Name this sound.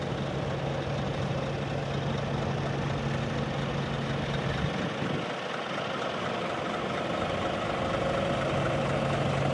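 truck engine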